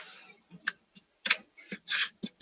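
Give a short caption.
Fingers tapping on a phone's touchscreen close to its microphone.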